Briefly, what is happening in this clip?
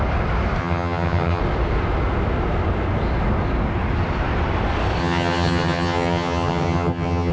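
Road traffic: a steady stream of vehicles, cars and heavier vehicles such as buses, passing with continuous engine and tyre noise.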